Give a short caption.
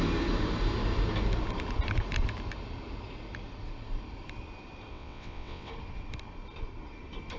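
Wind rumbling on the microphone of a camera on a moving bicycle, with scattered clicks and rattles.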